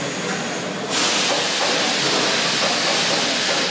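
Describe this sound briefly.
Akira-Seiki RMV700 vertical machining center running behind its enclosure, with coolant spraying and a steady machine hum broken by occasional sharp clicks and knocks.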